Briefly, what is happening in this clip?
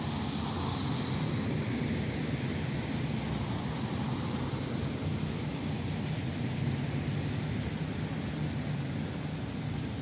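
Street traffic: a steady low engine idle.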